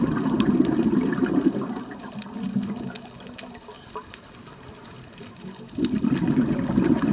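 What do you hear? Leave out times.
Scuba diver breathing through a regulator underwater, exhaled bubbles rumbling out in a slow steady rhythm.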